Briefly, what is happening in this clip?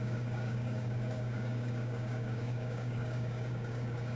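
Metal lathe running while facing a brass valve part: a steady motor hum under a hiss of the tool cutting, with a few steady whining tones.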